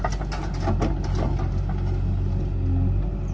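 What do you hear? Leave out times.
JCB 3DX backhoe loader's diesel engine running steadily under load as its front bucket shoves soil.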